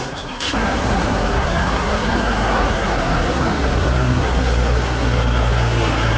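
Street traffic noise with a motor vehicle engine running nearby. The engine's low, steady hum grows stronger about three and a half seconds in.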